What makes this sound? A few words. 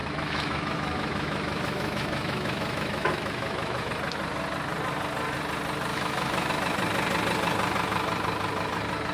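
backhoe engine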